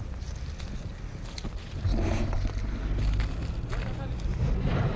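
Wind buffeting the microphone as a steady low rumble, with a few short bursts of talking about two seconds in and again near the end.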